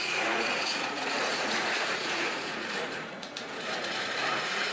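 Stepper motor on a CNC plasma table's X axis driving the torch carriage slowly along its rack, making a real buzzing, rough mechanical noise with a brief dip about three and a half seconds in. The motor is noisy and a little jerky at low speed, which the owner thinks could be the stepper motor, its driver, a design limit or the software.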